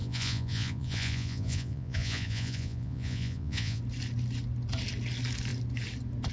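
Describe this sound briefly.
A spatula tossing wild chives with chili flakes and sesame seeds in a glass bowl: faint, irregular rustling and squishing strokes, with a few sharper clicks.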